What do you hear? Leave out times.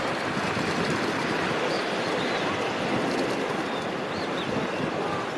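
Rain falling steadily as a dense, even hiss.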